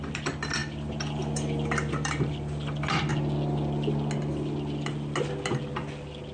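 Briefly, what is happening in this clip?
Scattered metal clicks and clinks of a Hi-Lift jack's steel handle and climbing mechanism being worked by hand during reassembly, over a steady low drone of held tones.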